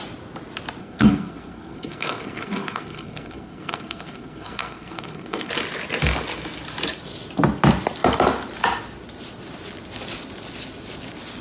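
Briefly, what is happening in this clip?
Cloth wiping and rubbing the plastic body of a Pyle megaphone, with knocks and clicks as the megaphone is handled and set down.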